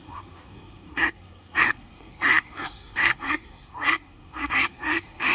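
Mallard hens quacking: a run of short quacks starting about a second in, coming faster toward the end.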